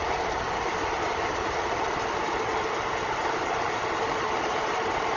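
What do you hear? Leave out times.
Large electric horizontal band sawmill running and cutting through a big log.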